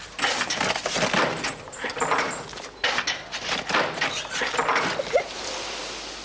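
Rapid knocking and clattering of a heavy rubber-tyred trailer wheel being rolled and handled on hard ground. About five and a half seconds in it gives way to a steady hiss.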